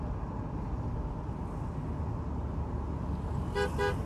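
Steady low rumble of road travel heard from a moving vehicle, with a vehicle horn giving two short beeps near the end.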